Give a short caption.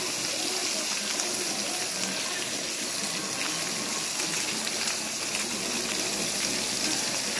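Round scad (galunggong) frying in hot oil in a wok: a steady sizzle, with a few faint scrapes of the spatula against the pan.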